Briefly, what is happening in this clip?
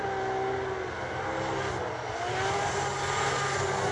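Turbocharged 2JZ straight-six of a Nissan Silvia S14 drift car held at high revs, its pitch rising and falling again and again as the throttle is worked, over the squeal and hiss of spinning rear tyres.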